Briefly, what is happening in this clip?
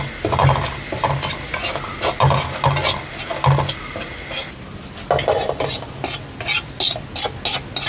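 Slotted metal spoon scraping and clinking against an aluminium kadai, stirring dry chilli and coriander powder in irregular strokes.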